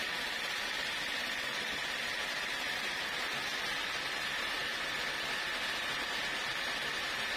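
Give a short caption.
Band sawmill running, its band blade and motor giving a steady, unbroken mechanical noise with a high-pitched whine.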